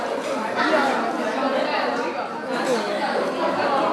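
Indistinct chatter of several people talking over one another, with no single clear voice.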